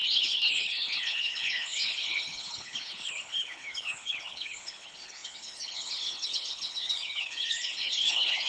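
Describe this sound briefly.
A dense chorus of many birds chirping and calling at once, growing louder and softer in turns.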